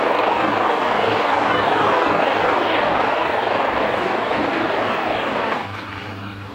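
Helicopter in flight: a loud, steady noise of rotor and engine over a low hum. Near the end it drops suddenly to a quieter, lower hum.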